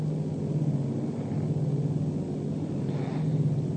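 Grumman Goose seaplane's twin piston engines droning steadily, heard from inside the cockpit. There is a brief higher-pitched sound near the end.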